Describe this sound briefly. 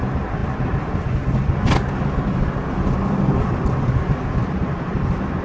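Steady road and engine noise inside a moving car's cabin, a constant rumble with a low drone.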